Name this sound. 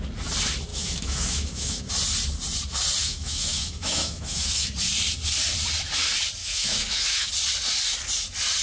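rubbing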